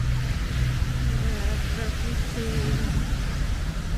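Busy street noise: a heavy, steady low rumble of traffic and wind on the microphone, with faint voices in the background.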